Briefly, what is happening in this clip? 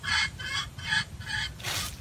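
Junglefowl calling.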